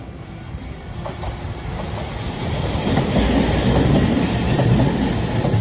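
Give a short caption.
A Hiroden articulated tram, car 3705, approaching and passing close by, its wheels running over the rails.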